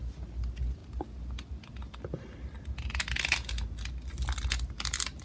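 Light clicks and rustles of hard plastic parts being handled as a plastic action figure's head is pushed onto its neck joint. A louder crinkly rustle comes about three seconds in and again near the end.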